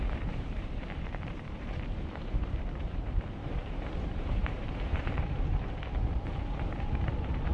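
Bicycle ride heard from a camera on the bike: wind rumbling on the microphone and tyres rolling on the path, with scattered small clicks and rattles.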